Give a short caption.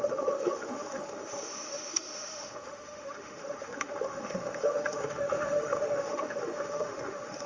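Scuba regulator breathing heard underwater.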